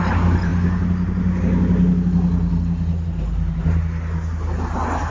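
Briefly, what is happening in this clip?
Cars driving past on a residential street, with tyre noise over a low engine hum.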